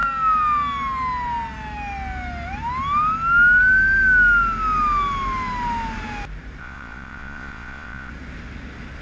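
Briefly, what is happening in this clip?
Fire truck sirens on a truck running to an alarm, over the low rumble of the diesel engine and the road.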